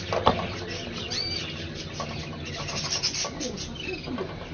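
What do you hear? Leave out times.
Caged canaries giving short, scattered chirps.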